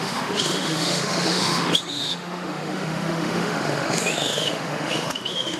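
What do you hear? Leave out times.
Young long-tailed macaques squealing in two short high-pitched bouts during a chase, over a steady background hiss and low hum.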